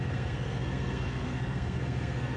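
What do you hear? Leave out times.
SPENO rail grinding train at work: a steady, heavy mechanical drone from its engines as its grinding stones run along the rails throwing sparks, with a few steady high tones over the drone.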